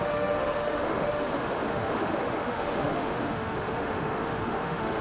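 Steady street noise as a car passes and a Toronto PCC streetcar approaches on its tracks, with a faint whine that fades and comes back.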